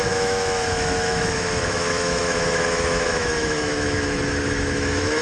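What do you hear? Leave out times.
Snowmobile engine running under way, heard from the rider's seat.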